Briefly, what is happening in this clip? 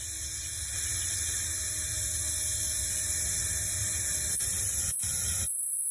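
Smith Quickbraze torch with a five-flame tip burning.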